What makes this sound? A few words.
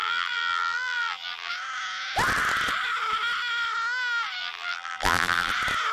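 man screaming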